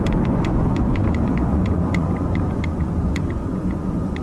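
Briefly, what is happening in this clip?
Low rumble of a passing vehicle, slowly fading away, with many light irregular clicks over it.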